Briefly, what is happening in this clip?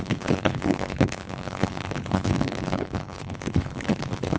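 Hand socket ratchet clicking in quick, irregular runs as it drives in the bolts that hold the MAF sensor to the airbox.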